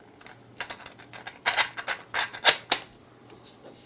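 Hard 3D-printed plastic parts clicking and scraping against each other as a freshly glued piece is pressed and fitted into place by hand: a run of irregular clicks, most of them between one and three seconds in.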